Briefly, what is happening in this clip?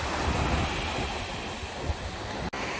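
Ocean surf breaking and washing up a sandy beach, with wind buffeting the microphone.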